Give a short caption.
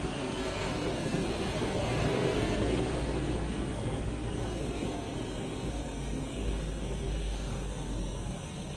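Richpeace RP-3A mattress tape edge machine running steadily, its sewing head stitching tape along the mattress edge, over a low machinery hum.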